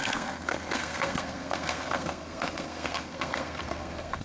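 Running footsteps on a concrete sidewalk: a quick, uneven series of light taps that dies away just before the end.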